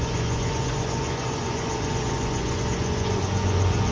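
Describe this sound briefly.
Steady low mechanical hum, even and unchanging, with no thunder.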